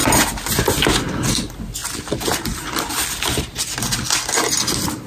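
Rustling and light clicks of packaging being handled: a small plastic parts bag and a glossy paper card. Irregular, with the sharpest click just after the start.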